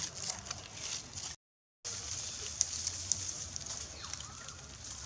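Outdoor ambience: a steady high-pitched hiss over a low rumble, broken by a half-second dropout to silence about one and a half seconds in, with two sharp clicks about three seconds in.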